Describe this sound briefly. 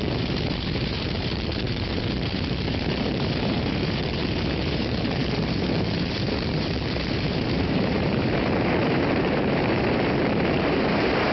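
Engine and propeller of a 1929 biplane in flight, heard on board as a loud, steady drone.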